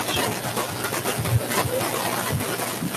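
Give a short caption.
Background noise of a large hall with a seated audience: an even hiss with faint, scattered low sounds and no clear speech.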